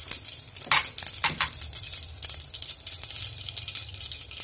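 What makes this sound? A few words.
frying seeds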